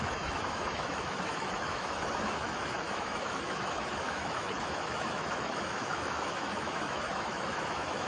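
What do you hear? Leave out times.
A shallow, rocky stream running fast over and between boulders, breaking into white water: a steady, even rush of water.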